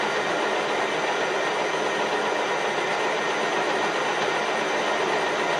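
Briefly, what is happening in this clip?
Metal lathe running steadily with its chuck spinning as a tool turns a 60-degree point on a lathe centre: a continuous mechanical whir of the machine with the cut.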